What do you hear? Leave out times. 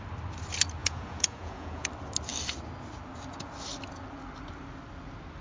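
Tape measure being handled, with a few sharp clicks and short scraping hisses as the blade moves and is reeled in. A steady low rumble runs underneath.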